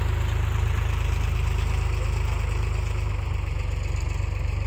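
Powertrac 34 hp diesel tractor engine running steadily with a low, even throb, easing slightly in the second half.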